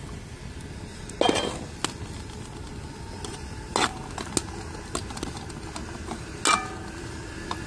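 Metal spatula clinking and scraping against a metal frying pan as eggs are worked over a wood fire: a handful of sharp knocks a couple of seconds apart, the loudest about one and a half seconds in and again about six and a half seconds in.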